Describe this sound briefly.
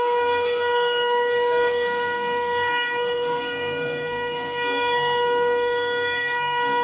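High-speed milling spindle of a CNC wood lathe running with a steady, high-pitched whine, with a rougher cutting sound from the bit on the wood over it.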